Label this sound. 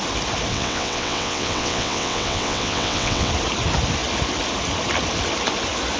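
river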